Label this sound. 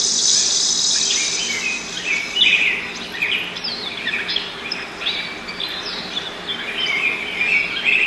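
chirping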